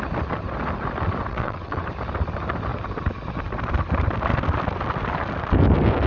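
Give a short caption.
Wind buffeting a phone's microphone on a ship's open deck at sea.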